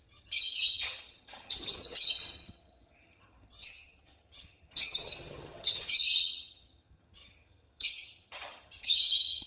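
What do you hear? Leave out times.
Peach-faced lovebirds chirping.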